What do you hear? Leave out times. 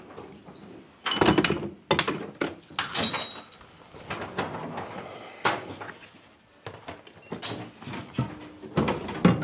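Irregular knocks, thumps and clanks of hard objects being handled, spaced unevenly, with a few short high rings after some of the strikes.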